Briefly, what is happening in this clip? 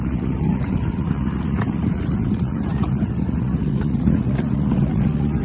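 Trials motorcycle engine running as the rider works the bike through the section, a steady low rumble with wind buffeting the microphone.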